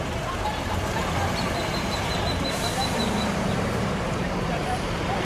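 Steady road noise from pickup trucks and other traffic running slowly in a caravan, engines low under the noise, with people's voices faintly in the background.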